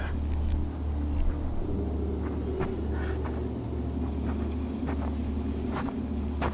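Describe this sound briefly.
A person crawling through snow-covered undergrowth.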